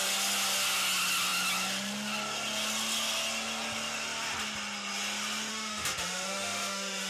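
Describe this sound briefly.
A car doing burnouts on a dirt speedway track.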